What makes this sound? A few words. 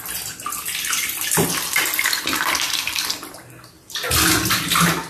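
tap water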